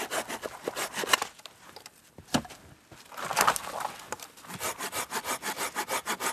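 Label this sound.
hand saw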